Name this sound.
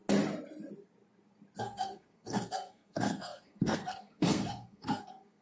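scissors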